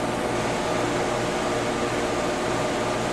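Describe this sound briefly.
Stock R56 Mini Cooper running on a chassis dynamometer, heard as a steady fan-like rush with several steady hums.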